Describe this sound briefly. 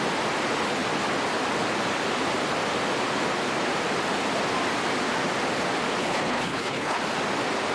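The Bhagirathi, a fast mountain river, rushing past: a loud, steady wash of water noise that never lets up.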